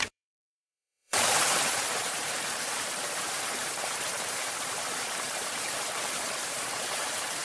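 A small stream splashing down over rocks in a steady rush of water. It starts suddenly about a second in, after a moment of silence.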